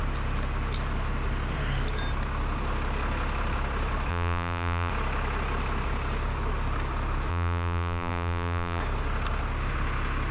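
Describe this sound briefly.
Truck engine running steadily, powering its hydraulic crane, with a few faint light clicks.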